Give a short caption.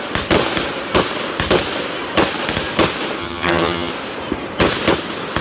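Aerial fireworks going off in quick succession.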